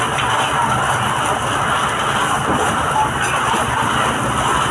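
Busy shop ambience: a steady din of background chatter and handling noise, with a short rustle or knock a little under three seconds in.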